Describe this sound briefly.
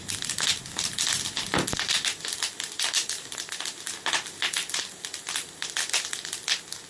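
Wood fire of burning logs crackling, with dense, irregular snaps and pops, a few of them louder than the rest.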